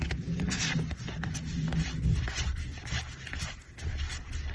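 Trading cards being handled: cards slid off a handheld stack one after another, with soft rubbing of card stock and a few light clicks.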